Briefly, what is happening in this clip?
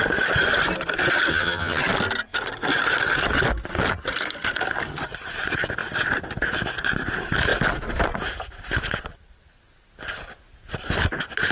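Loud scraping and rustling handling noise from the camera being moved about among grapevine leaves, rubbing against its microphone.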